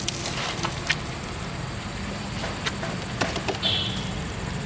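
An Asian elephant tusker feeding on palm fronds, the leaves crackling and snapping in irregular short clicks as he handles and chews them.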